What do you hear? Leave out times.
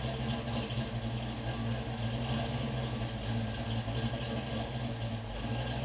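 1993 Ford Mustang GT's 5.0-litre V8 running on its first start on a newly installed Holley Terminator X fuel injection. It runs unevenly.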